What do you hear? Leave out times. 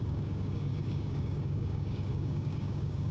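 Cab interior of a Class 52 'Western' diesel-hydraulic locomotive on the move: its twin Maybach V12 diesel engines running with a steady low drone, along with the running noise of the train on the track.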